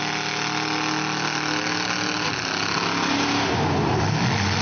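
Demolition derby cars' engines running loud with a steady drone. The pitch shifts a little past halfway as the engines change speed.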